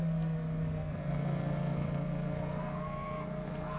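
A car engine running steadily at speed. From about two and a half seconds in, a few short high cries or squeals rise and fall over it.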